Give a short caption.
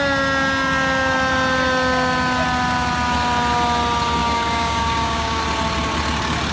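Fire truck's siren sounding one long blast.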